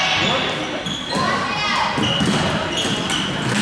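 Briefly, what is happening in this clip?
Floorball match sounds in a large sports hall: players' voices calling out, echoing, over repeated sharp clacks of sticks on the plastic ball.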